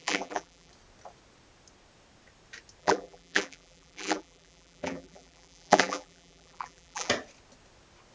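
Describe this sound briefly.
Packing tape and plastic wrap on a foam-packed parcel being slit with a knife and pulled open, in about a dozen short, irregular scraping and rustling strokes.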